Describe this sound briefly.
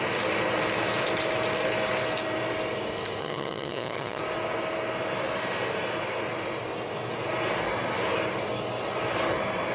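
Cordless stick vacuum running on carpet, picking up dry cat food, with a steady motor whine.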